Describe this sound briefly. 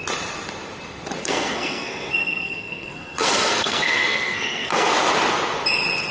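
Badminton rally.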